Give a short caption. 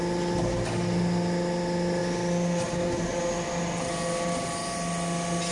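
Hydraulic metal-chip briquetting press running: a steady low hum from its hydraulic pump and motor.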